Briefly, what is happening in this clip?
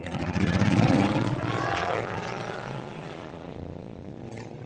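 Dodge Charger accelerating hard away.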